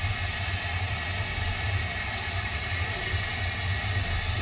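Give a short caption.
Steady hiss of steam in the cab of a narrow-gauge 2-6-2 steam tank engine over a low rumble.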